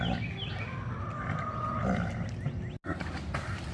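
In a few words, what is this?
horse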